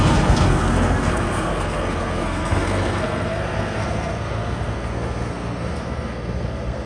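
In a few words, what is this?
vehicle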